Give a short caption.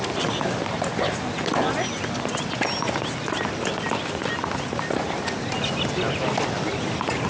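Tennis balls struck by rackets and bouncing on a hard court during a rally.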